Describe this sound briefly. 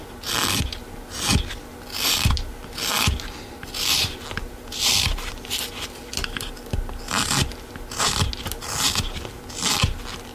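Folding carving knife (a Flexcut Whittlin' Jack) taking scooping cuts in a small wood blank.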